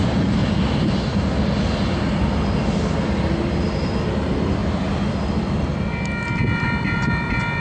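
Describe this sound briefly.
Union Pacific freight train with diesel locomotives rumbling past.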